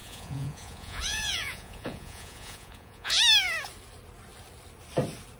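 A 20-day-old black kitten meowing twice, each a high cry that rises and then falls, the second louder and longer. A short sharp knock about four and a half seconds in, over low handling rustle.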